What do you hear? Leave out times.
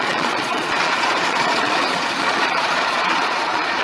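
A long rake of OO gauge model freight wagons rolling past on the track, giving a steady rattling clatter of small wheels on the rails.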